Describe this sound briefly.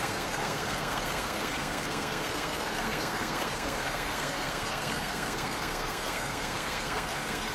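Steady rainfall.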